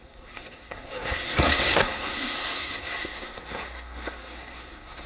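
Rustling handling noise from makeup tools being handled, with one sharp knock about two seconds in.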